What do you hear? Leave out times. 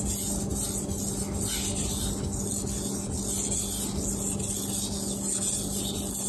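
A Miyabi SG2-steel kiritsuki edge is stroked back and forth with light pressure on a wet 1000-grit NanoHone water stone, making a faint, repeated scraping hiss. The strokes refine the burr and flip it from side to side.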